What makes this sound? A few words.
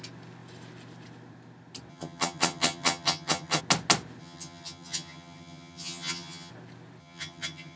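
tapping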